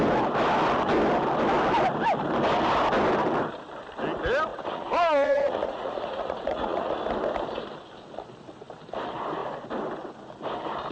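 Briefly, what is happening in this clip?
Loud din of a mounted attack: many galloping horses and yelling riders, with shots.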